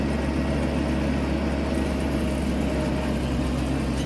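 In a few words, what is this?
tractor engine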